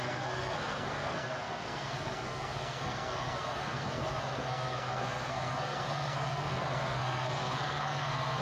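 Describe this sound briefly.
Diesel-hauled express train running, heard from on board: a steady low drone under the rushing noise of the wheels on the rails.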